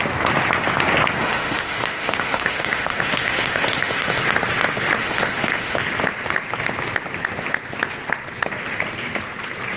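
Audience applauding: a steady crowd of clapping with several close, sharp individual claps standing out. It begins suddenly and thins slightly near the end.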